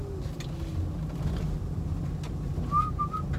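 Steady low rumble of engine and road noise inside a moving car's cabin. Near the end a few short, high whistled notes sound over it.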